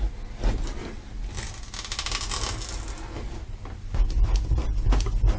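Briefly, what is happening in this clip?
A razor blade scraping and slicing along the caulk bead around a bathtub faucet's mounting plate, a dry scratching sound.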